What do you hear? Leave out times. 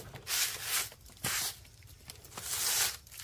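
A broom sweeping bare ground.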